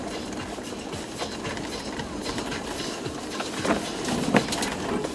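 Toyota Land Cruiser 120 on the move, heard from inside the cabin: steady road and tyre noise full of small rattles and clicks, with two louder knocks about three and a half and four and a half seconds in.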